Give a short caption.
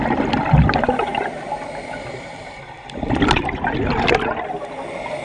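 Scuba regulator breathing underwater.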